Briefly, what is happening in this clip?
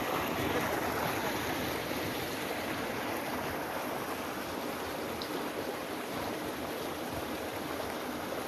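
Pumped water gushing from the outlet pipe of a 15 hp submersible pump and splashing into a pool of water in a concrete tank, a steady rushing.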